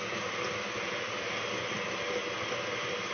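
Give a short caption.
VonShef electric hand mixer running at a steady speed, its beaters creaming butter and sugar in a glass bowl.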